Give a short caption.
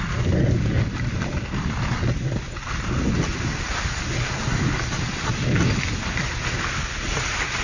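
Wind rushing over the camera microphone and Völkl skis scraping over wet spring snow during a continuous downhill run, the noise rising and falling in level as the skier turns.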